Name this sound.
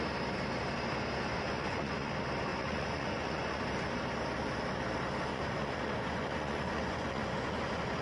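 truck engine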